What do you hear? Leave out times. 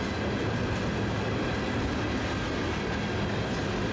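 CSX freight train of Tropicana refrigerated boxcars rolling steadily past: continuous loud rumble and clatter of steel wheels on rail, with a faint steady high whine above it.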